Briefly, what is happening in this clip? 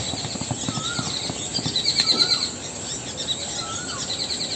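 Outdoor ambience of insects and birds.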